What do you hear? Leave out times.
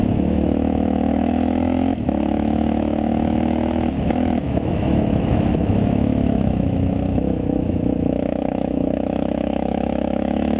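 Yamaha XT600's single-cylinder four-stroke engine running hard under way, its revs rising and falling with the throttle, heard close from the rider's helmet. Short clattering knocks come through as the bike rattles over the gravel track.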